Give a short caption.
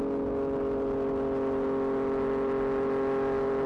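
Yamaha MT-09's inline three-cylinder engine through a Yoshimura R55 slip-on exhaust, accelerating with the pitch rising steadily.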